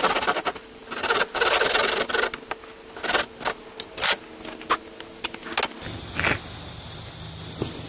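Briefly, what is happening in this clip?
Knocks and clicks of wood and tools on a workbench.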